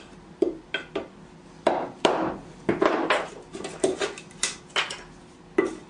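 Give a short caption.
Hammer striking a wood chisel to cut a notch in a piece of framing lumber: groups of sharp knocks, several blows in quick succession.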